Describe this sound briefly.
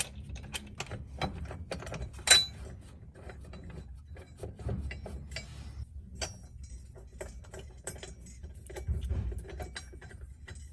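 Irregular sharp metal clicks and clinks of bolts and a rear differential brace being fitted by hand.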